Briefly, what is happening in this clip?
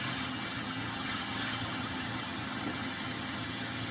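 Hot-air gun of a Tenma rework station blowing at 60% airflow, a steady rushing hiss with a low hum underneath, heating surface-mount resistors to melt their solder.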